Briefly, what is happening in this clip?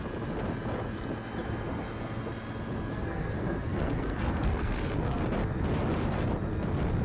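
Wind rushing over the microphone of a phone carried on a moving moped.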